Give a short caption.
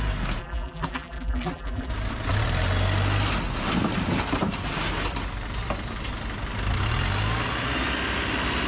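Tipper truck's diesel engine running under load, rising in revs several times as it drives the hydraulic hoist that raises the loaded bed to tip earth and rock, with scattered knocks.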